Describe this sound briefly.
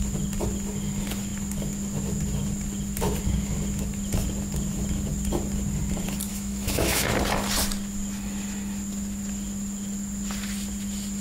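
Ballpoint pen writing on paper: faint scratches and light taps over a steady low hum.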